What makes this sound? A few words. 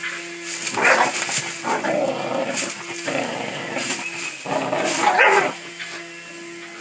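dog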